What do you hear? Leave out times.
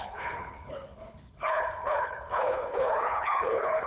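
Dogs barking and yelping on and off.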